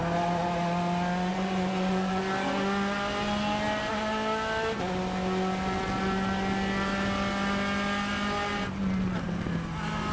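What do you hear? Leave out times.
In-car sound of a Spec Racer Ford Gen 3's 1.6-litre Ford four-cylinder engine at racing speed.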